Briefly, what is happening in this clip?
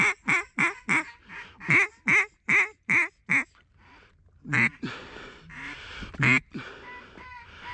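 Mallard duck call quacking.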